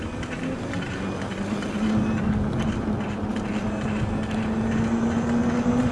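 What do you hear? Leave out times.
E-bike's electric motor whining under power, its pitch rising steadily as the bike gathers speed, over a haze of tyre and wind noise.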